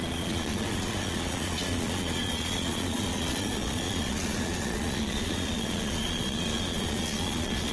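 Steady background hum and hiss of a shop interior, with a faint high whine held throughout and a few faint clicks.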